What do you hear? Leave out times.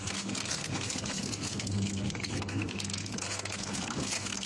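Industrial crushing machine running: a steady low motor hum under continuous dense crunching and crackling as material is broken up in it.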